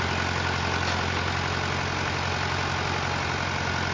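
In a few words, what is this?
tractor engine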